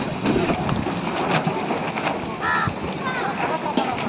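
A crow caws once, a short harsh call about two and a half seconds in, over background chatter of people.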